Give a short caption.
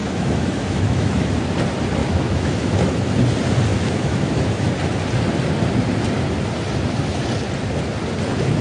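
Sea surf washing and breaking against a rocky shore: a steady, even wash of waves with slow swells in loudness, and some wind.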